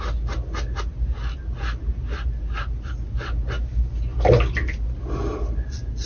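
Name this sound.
safety razor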